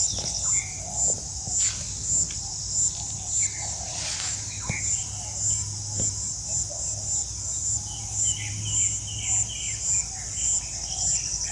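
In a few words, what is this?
insects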